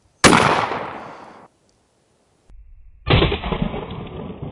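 A 12 gauge shotgun blast fired into a lithium iron phosphate battery, cut off abruptly about a second later. A second blast about three seconds in, heard from close to the target, decays with small ticks trailing after it.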